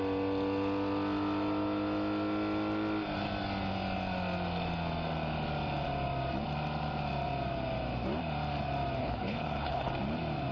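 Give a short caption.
Vintage racing motorcycle's engine heard from on board at racing speed.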